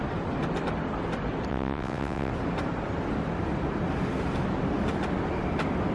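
Steady city traffic rumble: a continuous low noise with no single vehicle standing out.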